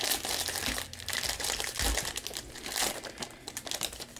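Plastic wrapper of a football trading card pack crinkling in gloved hands as the pack is ripped open and the cards pulled out, with irregular crackling and a few sharper rustles.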